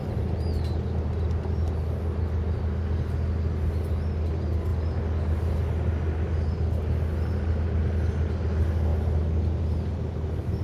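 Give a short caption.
A steady low engine drone with outdoor traffic noise. Faint high bird chirps come now and then.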